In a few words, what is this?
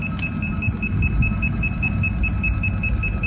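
train door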